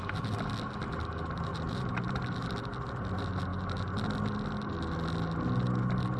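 Scag commercial lawn mower's engine running while mowing.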